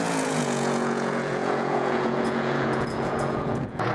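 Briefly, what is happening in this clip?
Mercedes-Benz SLS AMG GT3's naturally aspirated 6.2-litre V8 racing past at speed, its engine note rising and falling through gear changes and pass-bys.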